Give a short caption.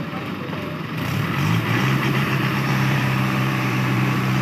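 Diesel engines running at idle.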